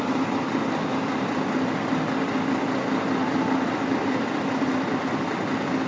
Hess. Landtag, Wiesbaden
Vor dem Eingang